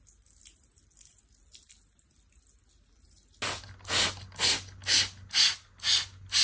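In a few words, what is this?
watering can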